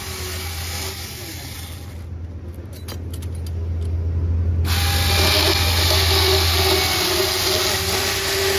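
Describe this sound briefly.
A large two-man chainsaw, driven by a cable-fed electric motor, running steadily as it cuts crosswise through a log. The sound changes abruptly several times.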